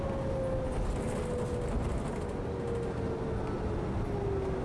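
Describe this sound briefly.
Inside a 2011 New Flyer D60LFR articulated diesel bus under way: the Cummins ISL straight-six and Allison B500R automatic transmission running steadily under road and cabin noise.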